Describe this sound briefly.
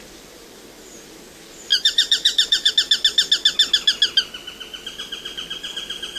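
Eurasian sparrowhawk calling in a rapid chattering series of repeated notes, the kek-kek-kek call.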